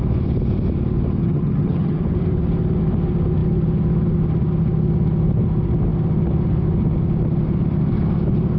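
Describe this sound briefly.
Harley-Davidson motorcycle's V-twin engine running at a steady cruise, its pitch holding level, under a constant rush of wind noise.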